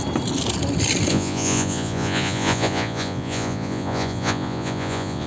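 City street ambience: a steady hum of traffic with scattered light clicks and rustles.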